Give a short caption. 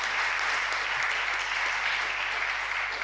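Audience applauding.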